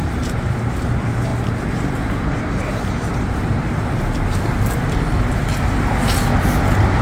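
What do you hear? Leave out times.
Street traffic.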